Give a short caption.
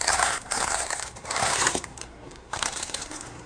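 Crispy-skinned roast chicken torn apart by hand on an aluminium-foil-lined tray.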